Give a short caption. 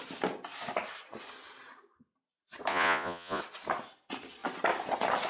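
Cardboard and paper packaging of a graphics card box handled by hand: rustling, sliding and tapping of the box flaps, a fold-out card folder and printed inserts.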